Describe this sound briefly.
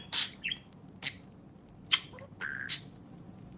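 Budgerigar chattering: a string of short, sharp chirps and a few brief warbled notes, spaced irregularly with short pauses between them.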